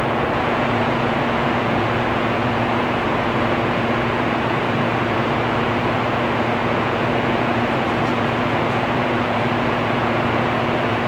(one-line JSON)
{"title": "Wilsons Ct, Belfast, UK - The Entries", "date": "2020-03-27 14:40:00", "description": "A hidden gem between buildings and stores, having local bars and pubs that will have your locals or tourist wondering about trying to figure out where they may be within the city. Or just a casual shortcut between streets, to get to one place just a little quicker. This has been overtaken by the noise of generators and there is no longer any drunken chatter in these passages.", "latitude": "54.60", "longitude": "-5.93", "altitude": "7", "timezone": "Europe/London"}